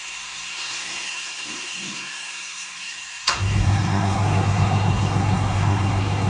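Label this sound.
air compressor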